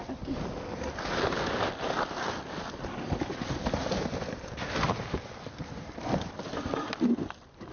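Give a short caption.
Rummaging through trash in a dumpster: packaging and cardboard boxes rustling, crinkling and knocking as they are shifted about.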